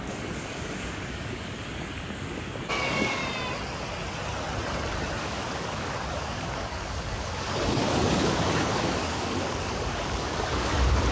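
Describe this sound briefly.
Small waves washing up on a sandy beach.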